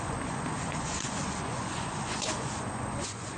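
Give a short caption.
Tennis balls struck by racquets and bouncing on a hard court in a rally.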